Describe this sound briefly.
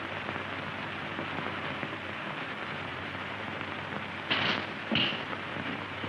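Steady hiss with faint crackles and clicks from an old optical film soundtrack.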